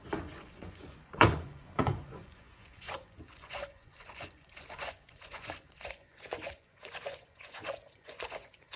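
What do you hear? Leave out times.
Food cooking in a pan: a steady sizzle, with utensils clicking against the pan more and more often.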